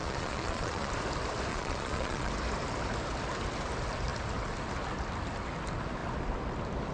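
Shallow river water running fast over a stony riffle: a steady rushing and babbling of the current.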